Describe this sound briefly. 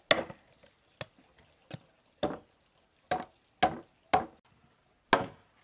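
Wood being chopped by hand.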